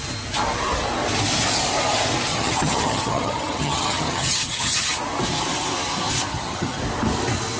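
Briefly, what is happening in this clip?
Henry canister vacuum running, its nozzle rubbing and scraping over van carpet. The suction hiss swells and drops as the nozzle moves, with a few short knocks.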